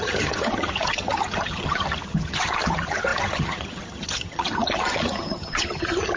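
Canoe paddle strokes: soft, repeated splashes as the blade dips and pulls through calm water, with dripping and trickling between strokes and a few light knocks.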